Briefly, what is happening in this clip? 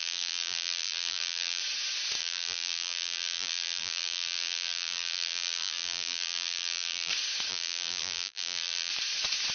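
Small plastic Lego bricks clicking and tapping on a table as they are handled and snapped together, many irregular small clicks over a steady hiss.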